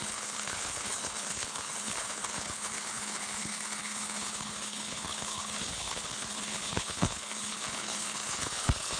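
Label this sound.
welding arc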